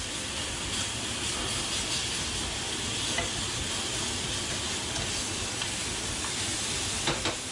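Fillet steaks sizzling steadily in a very hot frying pan just after being turned to sear the second side, with two short clinks of metal tongs against the pan near the end.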